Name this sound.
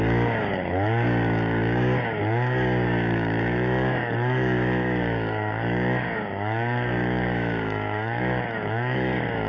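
ice auger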